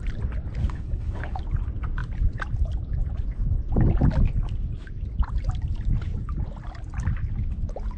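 Water trickling and dripping around a kayak, small scattered ticks over a steady low rumble, with one short louder low burst about four seconds in.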